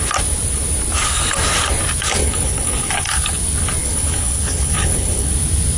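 Several short, sharp clicks and taps close to the microphone, irregularly spaced with the loudest in the first couple of seconds, over a low steady hum.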